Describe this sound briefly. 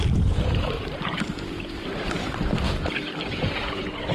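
Clothing rubbing and knocking against a chest-worn camera's microphone, with sharp clicks from a lifejacket zipper tapping the mic and repeated low thumps, over a steady low hum.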